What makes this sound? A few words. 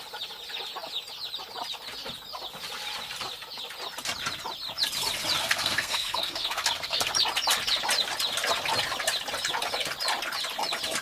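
rooster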